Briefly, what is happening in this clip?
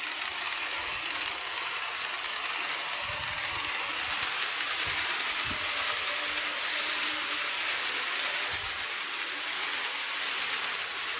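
Model electric trains (a KATO E231 series and a TOMIX 103 series) running on the layout track: a steady, dense rattle of small wheels on rail and the hum of their motors.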